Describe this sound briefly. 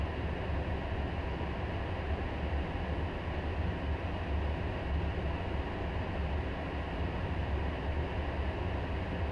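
Steady in-flight flight-deck noise of a Boeing 777-300ER on approach: an even rush of air with a strong low rumble, unchanging throughout.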